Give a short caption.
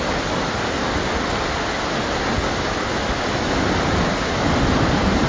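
Steady rushing roar of Yosemite Falls and the whitewater creek tumbling over boulders below it.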